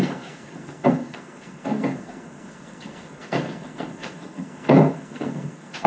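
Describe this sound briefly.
A string of irregular wooden knocks and clunks from handling a large plywood-and-MDF workshop table.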